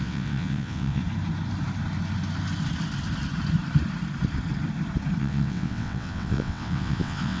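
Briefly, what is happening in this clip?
Rice combine harvester's engine running steadily, a low hum.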